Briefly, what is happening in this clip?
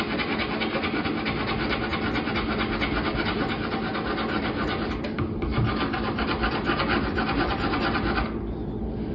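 Pencil lead scratching quickly back and forth on paper, shading in a solid block.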